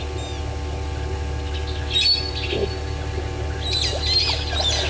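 Wild birds calling in the bush: scattered short chirps and whistles, a louder call with a held high note near the middle, then a run of quick warbling notes near the end, over a steady low hum.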